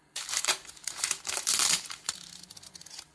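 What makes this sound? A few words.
plastic packaging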